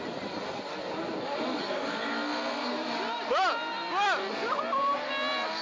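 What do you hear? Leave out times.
Rally car engines revving hard.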